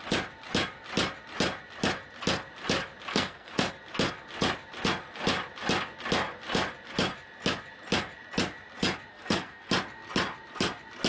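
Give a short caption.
Homemade power hammer striking a hot cut chisel into a red-hot steel leaf spring.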